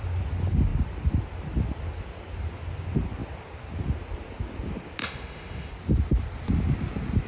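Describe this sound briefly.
Wind buffeting the microphone in uneven gusts.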